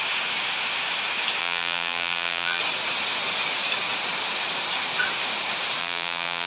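Steady hiss of rain falling, with a few faint short squeaks over it.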